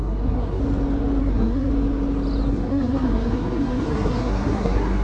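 A steady mechanical hum holding one pitch over a low rumble of outdoor street noise; the hum cuts off at the end.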